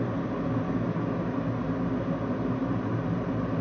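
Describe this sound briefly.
Polaris PWK 1775CGLD glass electric kettle heating water, a steady rumbling hiss of bubbles forming as the water nears the boil.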